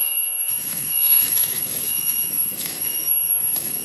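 Forest insect chorus: a steady, high-pitched drone that does not change, with a few faint clicks from movement through the undergrowth.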